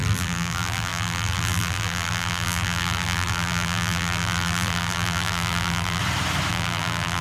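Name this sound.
jeep engine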